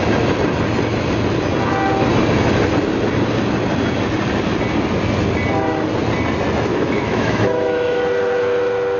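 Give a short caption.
Freight train cars rolling past with steady wheel clatter and rumble.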